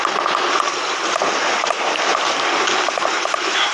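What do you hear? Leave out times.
Water splashing and lapping, with many sharp, irregular clicks and ticks scattered through it.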